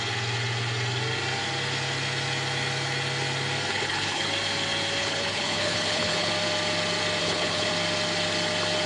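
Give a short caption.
Electric stand mixer running at speed with its balloon whisk beating heated egg-white syrup into meringue in a glass bowl.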